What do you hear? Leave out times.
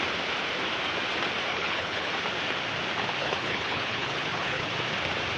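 Steady rain falling on hard surfaces.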